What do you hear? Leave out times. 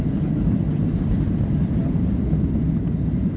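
Boeing 737-800 cabin noise during the takeoff roll and climb-out, heard from a window seat over the wing: the CFM56 engines at takeoff power make a loud, steady rumble.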